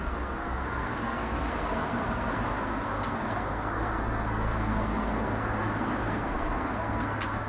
Sound effects > Vehicles
Traffic outside of window
An old recording of traffic/ambience outside my bedroom window. I don't live there anymore, thankfully. The street was always quite noisy. Recorded with a Zoom H1.
car, cars, city, noise, road, street, traffic